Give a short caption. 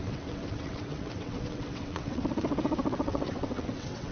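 Guinea pig giving short purrs, each a rapid low pulsing.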